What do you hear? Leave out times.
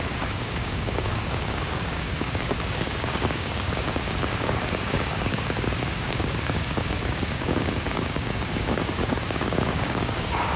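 Heavy tropical rain falling steadily on trees, lawn and a paved brick path: a dense, even hiss with a low rumble underneath.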